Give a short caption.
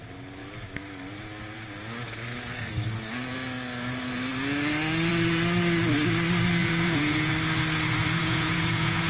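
Dirt bike engine accelerating hard up through the gears, its pitch climbing in steps.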